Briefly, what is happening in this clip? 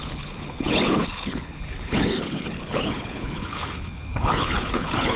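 Traxxas X-Maxx electric RC monster truck being driven, its motor whining and rising and falling with throttle over the noise of the running gear and tyres on the ground. Several sharp thumps and knocks come through.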